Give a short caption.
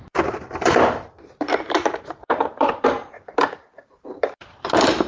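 Irregular clunks, knocks and rattles of plastic and metal parts being handled and fitted on a DeWalt DW735 thickness planer.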